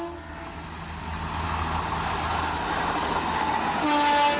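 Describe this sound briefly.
WAP-4 electric locomotive's horn giving three short, weird-sounding honks as it approaches.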